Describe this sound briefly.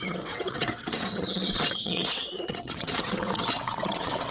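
Hand water pump being worked: a squeaking, clicking pump mechanism with water running, going in four long stretches with brief breaks.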